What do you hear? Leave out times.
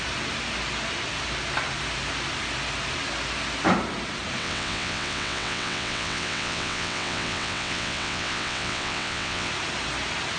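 Steady loud hiss of industrial machinery, broken by a handful of short metal clanks.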